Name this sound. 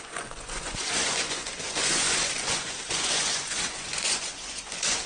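plastic bag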